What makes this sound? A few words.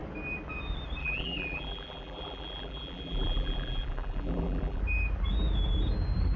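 whistling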